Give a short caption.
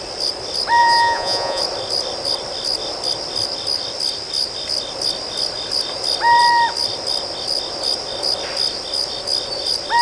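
Night insects, crickets, chirping steadily in a fast even pulse.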